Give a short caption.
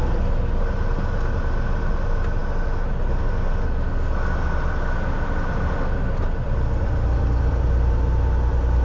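Semi-truck driving along, its diesel engine and road rumble steady and loud inside the cab.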